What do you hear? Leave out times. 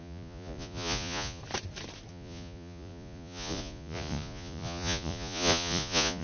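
Clear plastic packaging bags and a paper padded mailer crinkling and rustling as they are handled and lifted out of a cardboard shipping box.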